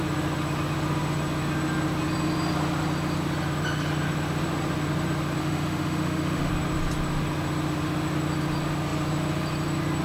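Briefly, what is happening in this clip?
Steady low drone of idling diesel machinery with a constant hum.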